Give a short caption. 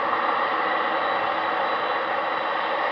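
Jet engine noise from a four-engine jet airliner climbing away at takeoff power, a steady rushing roar.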